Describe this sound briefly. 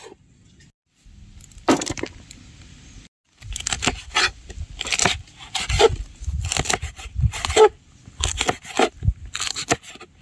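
Kitchen knife chopping green bell peppers on a wooden cutting board: a string of sharp knocks as the blade hits the board.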